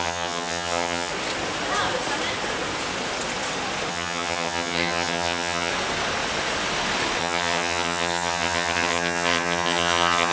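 Street traffic noise with a car approaching over cobblestones, growing louder over the last few seconds as it draws near.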